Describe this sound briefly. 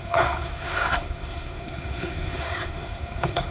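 Chef's knife slicing peeled raw potatoes into thin long strips.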